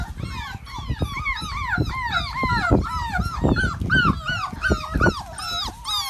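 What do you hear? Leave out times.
Several mini Bernedoodle and Sheepadoodle puppies yipping and whining in quick, overlapping short cries that rise and fall, with low thumps from the puppies scuffling on the wooden porch deck.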